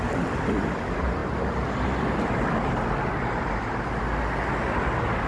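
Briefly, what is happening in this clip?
Road traffic on a city street: cars driving past in a steady noise of tyres and engines.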